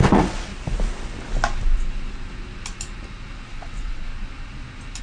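A short knock about a third of a second in, followed by scattered faint clicks in a small quiet room.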